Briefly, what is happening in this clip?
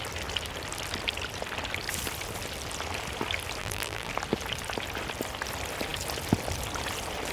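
Chicken legs deep-frying in hot oil: a steady sizzle with frequent small crackles and pops.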